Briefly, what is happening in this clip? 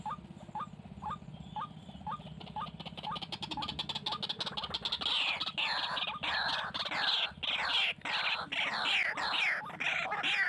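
White-breasted waterhens calling.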